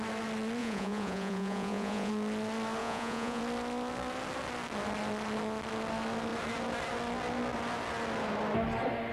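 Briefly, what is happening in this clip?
Rally cars' engines running hard up a hillclimb course, one car after another. The engine pitch climbs through each gear and drops back at each shift.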